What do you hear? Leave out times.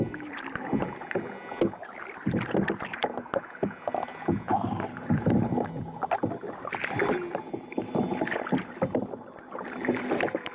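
Water splashing and sloshing, with many irregular knocks and clicks.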